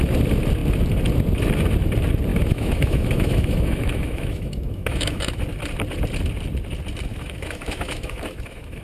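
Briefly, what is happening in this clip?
Wind rumbling heavily over the microphone of a camera mounted on a mountain bike racing down a rocky gravel trail, with the rattle of the bike and tyres over loose stones.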